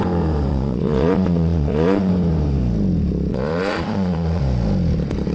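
A Benelli inline-twin motorcycle engine is revved again and again while standing. It breathes through aftermarket slip-on mufflers, and quick throttle blips rise and fall back to idle about once a second.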